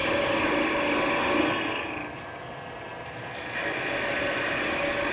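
Gouge cutting maple spinning on a wood lathe: a steady shearing hiss that eases off for a second or so about two seconds in, then resumes. The turners hear something in the wood as it is cut and take it for a crack creeping through the timber.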